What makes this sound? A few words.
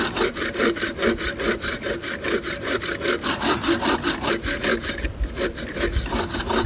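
bow saw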